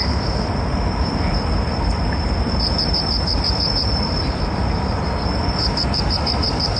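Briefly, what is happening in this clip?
Insects singing.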